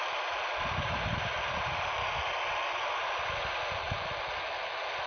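Steady loud hiss of FM static from a Baofeng handheld radio tuned to 145.800 MHz with no station coming through: the ISS downlink has faded out. About four and a half seconds in, the hiss dips and breaks up unevenly.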